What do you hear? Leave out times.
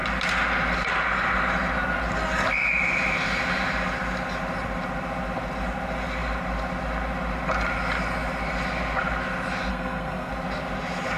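Ice hockey play on an indoor rink: skates scraping and sticks clattering on the ice.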